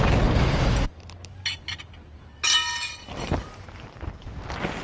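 A loud, steady rush of noise cuts off suddenly about half a second in. After that come a few light clicks and, near the middle, a single bright metallic clink that rings briefly, from metal tent pegs knocking together as they are pulled and gathered.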